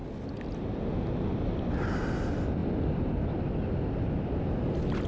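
Wind noise on the microphone over the sea, a steady rushing that builds over the first second and then holds.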